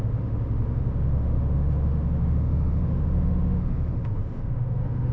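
Scania truck engine droning steadily with road noise, heard from inside the cab while driving; the engine note shifts a little about two and four seconds in.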